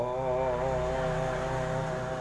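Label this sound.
male singing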